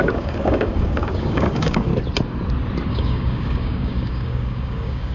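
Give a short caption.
Xiaomi Mi 1S electric scooter rolling over the planks of a wooden footbridge with a run of knocks and clatters.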